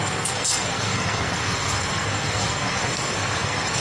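A hand mixing and squeezing crumbly flour-and-ghee dough with water in a plastic bowl: faint rustling, with a couple of small clicks in the first second.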